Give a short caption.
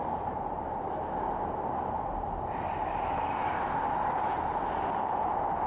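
Ice hockey rink sound.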